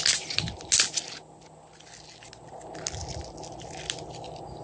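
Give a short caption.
Glossy slime squeezed and stretched by hand, making sharp crackling pops.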